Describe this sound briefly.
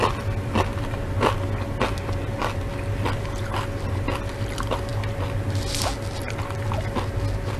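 Crunchy tortilla chips being bitten and chewed close to the microphone, with irregular crunches throughout, over a faint steady hum.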